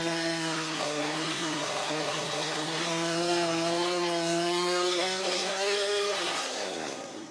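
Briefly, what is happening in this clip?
Chainsaw on a Logosol Woodworker's Mill chainsaw mill ripping lengthwise through a log in a quartering cut, running steadily at high revs with slight dips as it cuts.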